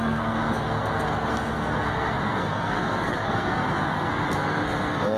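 A steady drone of running machinery, with a faint humming tone that drops out about one and a half seconds in.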